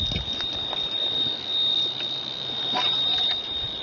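Ludlum radiation survey meter with a 44-2 gamma scintillator probe sounding off continuously, its clicks so fast they run together into a steady high-pitched buzz. This is a count rate of several hundred counts per second from uranium-bearing radioactive fluorite. There is a little handling and wind noise and a short knock right at the start.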